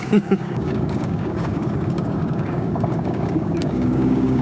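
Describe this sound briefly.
A car's engine and road noise heard from inside the cabin.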